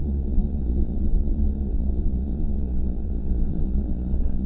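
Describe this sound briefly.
KiHa 40 diesel railcar under way, heard from inside the cab: a steady low rumble of its diesel engine and wheels on the track.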